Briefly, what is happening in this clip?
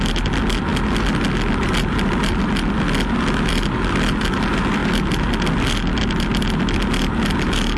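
Loud, steady wind rush over a bicycle-mounted camera's microphone while riding a road bike at about 50 km/h.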